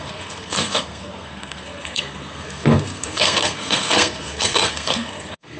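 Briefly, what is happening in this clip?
A hand mixing flour, curd and water into dough in a steel bowl: scattered short rustling, squishing sounds.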